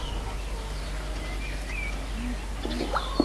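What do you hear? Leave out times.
Dry firewood sticks clattering and snapping in quick irregular cracks as they are handled and dropped into a tandoor. A hen clucks a few times in the background.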